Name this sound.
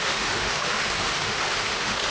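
rushing noise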